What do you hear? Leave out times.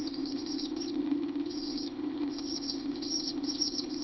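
Young chicks peeping.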